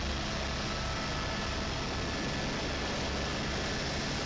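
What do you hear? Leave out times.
Helicopter turbine engine and rotor heard from inside the cabin in flight: a loud, steady drone with a rapid low throb from the rotor and a few steady whining tones above it.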